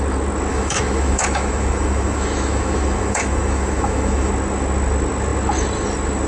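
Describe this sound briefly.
Panasonic SL-J7 belt-drive automatic turntable's auto-return: a faint steady low hum with scattered light clicks as the tonearm lifts off the record and swings back to its rest.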